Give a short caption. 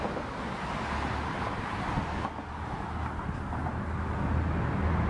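Steady road traffic noise from cars passing on the bridge roadway, a continuous rumble and hiss that swells and dips slightly, with wind buffeting the microphone.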